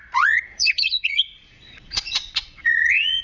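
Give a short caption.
White-rumped shama singing.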